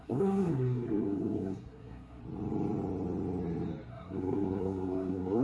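Dachshunds growling in a tug-of-war over a rope toy: two short rising-and-falling growls at the start, the first the loudest, then long steady growls.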